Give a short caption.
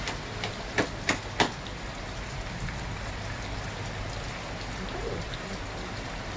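Steady rain during a storm, an even hiss.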